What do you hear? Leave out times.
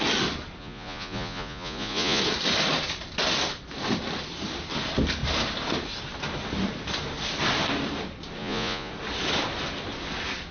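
Nylon backpack and pouches rustling as they are handled and packed.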